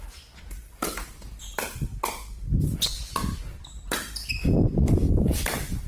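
Pickleball rally: paddles striking a plastic pickleball in a quick, irregular exchange, a sharp pop about every half second to a second, with a few short squeaks in between.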